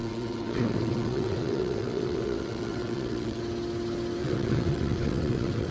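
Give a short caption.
Electric motor and hydraulic pump of a scrap metal baler's power unit running with a steady hum. The noise swells louder a few times.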